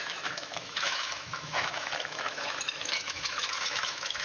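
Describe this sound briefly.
Raw mussels poured by the handful into an enamelled cast-iron casserole, their shells clattering and clinking against each other and the pot.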